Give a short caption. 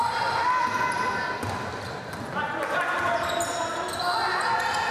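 Basketball game sounds on a hardwood gym court: the ball bouncing on the floor amid indistinct voices, all echoing in the large hall.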